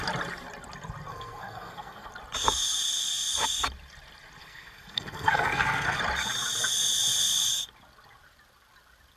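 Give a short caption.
A scuba diver's regulator breathing underwater.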